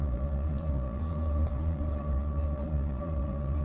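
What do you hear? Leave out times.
Jet airliner cabin noise while taxiing: a steady low rumble with an even, high engine whine.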